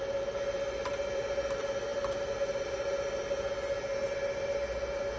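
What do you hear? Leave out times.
Steady whine of the Juniper EX3300-24T switch's cooling fans, running at their lower speed now that the unit has loaded, over a low hum. A few faint keyboard key clicks.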